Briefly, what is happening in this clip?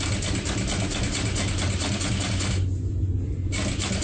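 Sewing machine running fast in four runs of stitching, separated by short pauses, as it topstitches along the edge of a fabric wallet panel at a long stitch length.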